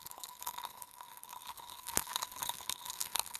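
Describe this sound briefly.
Dense, irregular underwater clicking and crackling, typical of Dungeness crabs crawling over and picking at a baited crab trap.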